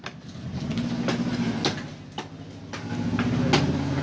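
Several sharp chops of a heavy knife cutting through a large fish on a wooden log block. Under them, an engine hum swells up twice, once about a second in and again near the end.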